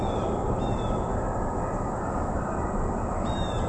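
Steady running noise of a vehicle driving slowly along a sandy dirt road, with three short high-pitched chirps over it: at the start, about a second in, and near the end.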